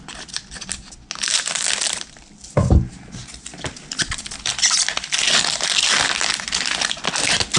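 Foil wrapper of a Skybox basketball card pack being torn open and crinkled in gloved hands, in bursts of crackling, with a soft thump about three seconds in.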